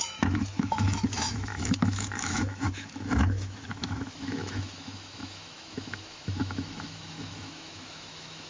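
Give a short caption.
Stainless steel camp cookware clinking and scraping as a pot and utensils are handled and set on a small canister camp stove, with many sharp clinks through the first two-thirds.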